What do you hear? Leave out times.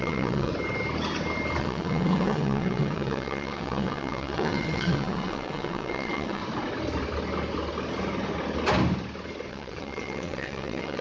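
Toyota forklift running while it maneuvers a load of steel plates.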